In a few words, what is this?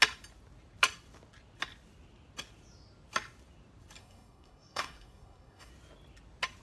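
garden tool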